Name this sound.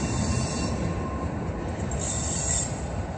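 freight train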